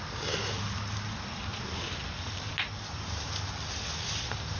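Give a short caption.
Hands rustling foliage and working potting soil around plants in a barrel planter.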